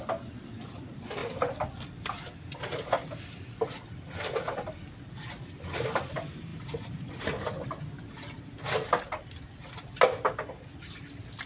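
A basket of wet, freshly caught fish being turned over and shifted by hand: irregular slippery slaps and squelches every second or so. A steady low hum runs underneath.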